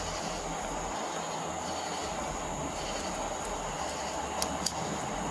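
Steady outdoor background noise: a low rumble under a constant high hiss, with a couple of faint clicks about four and a half seconds in.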